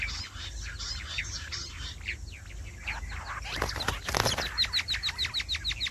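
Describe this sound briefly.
Jungle bush quails calling.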